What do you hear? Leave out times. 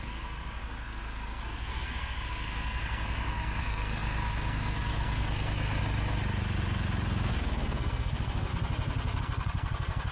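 Snowmobile engine running, heard from on board the moving machine.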